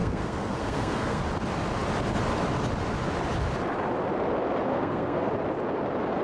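Wind noise on the microphone and road rumble from a moving vehicle, a steady rushing hiss. About three and a half seconds in it turns duller and the deep rumble eases.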